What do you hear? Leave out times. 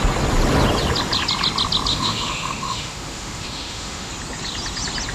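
Island nature ambience: surf washing in and out in slow swells, with birds chirping over it and a rapid pulsing trill that comes back several times.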